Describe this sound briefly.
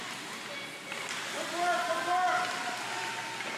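Spectators at an ice hockey game shouting and calling out to the players, many overlapping raised voices. Scattered sharp knocks and thuds from sticks, puck and boards run under the shouting.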